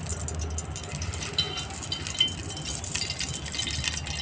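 Mustard oil trickling in a thin stream from a plastic bag into a large empty aluminium pot, over a steady low background hiss.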